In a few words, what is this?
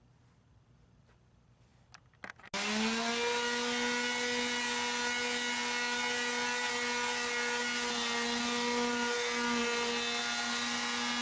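palm sander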